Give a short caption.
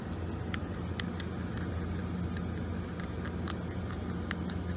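A groundhog crunching on a raw carrot.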